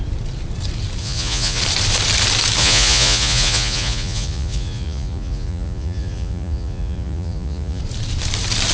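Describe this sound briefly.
Outdoor ambience: a steady low rumble with two slow swells of hiss, and a few faint short bird chirps.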